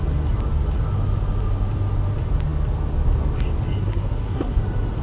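Steady low drone of road and engine noise heard from inside a moving car's cabin.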